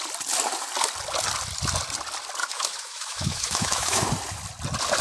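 Water poured from a bowl splashing and trickling over a net full of fish, with a steady hiss and a few dull low thumps as the fish are handled.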